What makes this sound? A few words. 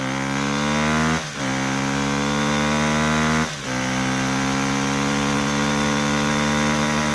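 engine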